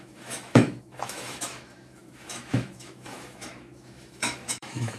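Hands kneading soft, very wet yeast dough in a plastic bowl. Dull thumps come about every two seconds as the dough is pushed down against the bowl, with a couple of lighter knocks near the end.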